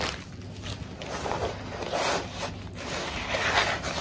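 Paper wrapping and a rolled diamond-painting canvas rustling as they are unrolled and handled, in several short bursts.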